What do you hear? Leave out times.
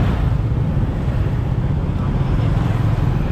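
Steady, even rumble of a moving vehicle, with wind noise over it.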